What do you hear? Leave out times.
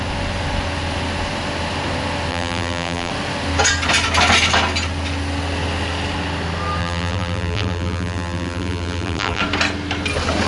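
Yanmar VIO50-U mini excavator's diesel engine running steadily while the boom and upper structure are worked.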